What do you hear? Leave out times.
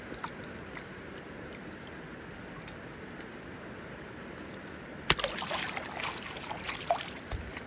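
Steady flow of a shallow river.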